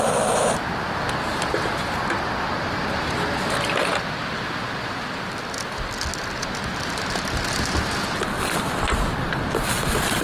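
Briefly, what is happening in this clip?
Metal clicks, clinks and knocks of camping-stove and camp-table parts being handled and fitted together.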